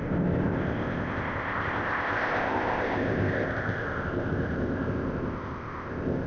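Loud, steady wind rushing over the microphone of a camera carried on a moving bicycle, swelling briefly about two and a half seconds in.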